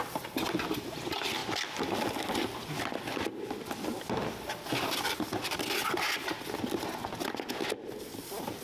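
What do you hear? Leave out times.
Cardboard cake boxes being folded shut and handled on a stainless steel counter.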